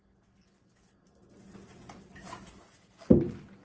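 Rustling of paper bags, then a drink in a brown paper bag set down on a wooden table with a single thump about three seconds in.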